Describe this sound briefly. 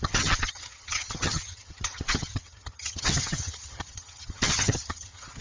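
Fiskars 23 cm brush axe chopping through brush stems.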